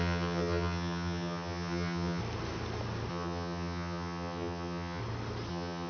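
A honeybee colony buzzing steadily around an open hive with its frames exposed.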